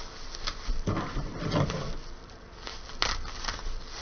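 Packaging crinkling and rustling in irregular crackles as it is handled and unwrapped, with a few louder crinkles along the way.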